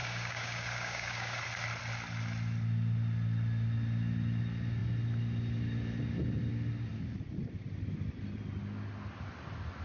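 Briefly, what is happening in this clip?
Road traffic.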